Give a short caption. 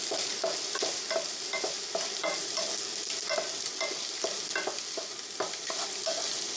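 A wooden spatula stirs and knocks against a pot while scrambled egg, onion and ginger-garlic paste sauté, over a steady sizzle of frying oil.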